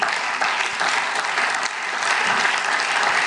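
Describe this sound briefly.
Members of a parliament applauding: a steady round of clapping from many hands that starts at once.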